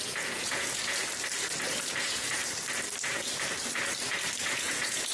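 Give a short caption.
Rainwater leaking through the damaged ceiling, dripping and splattering onto a wet floor in many separate drops over a steady hiss of rain.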